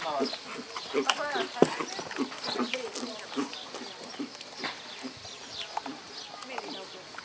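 A horse cantering on a sand arena, its hoofbeats landing as soft thuds with one sharper knock about one and a half seconds in, while a person's voice talks over it.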